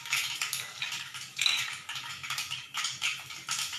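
Dried red chillies and cloves frying in hot oil in a wok, sizzling with a dense crackle of tiny pops that swells and eases unevenly: the spice tempering (vaghar) at the start of cooking.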